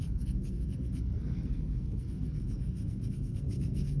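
Coloured pencil shading on paper: a faint, quick, even run of scratchy strokes as the colour is laid down and blended.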